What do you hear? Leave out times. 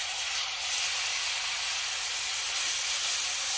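Marinated chicken lollipops deep-frying in hot oil: a steady sizzle.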